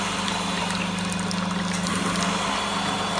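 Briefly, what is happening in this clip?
Colloid mill's electric motor running steadily with a low, even hum while a thin stream of milky ground slurry pours from its outlet pipe into a stainless steel bucket.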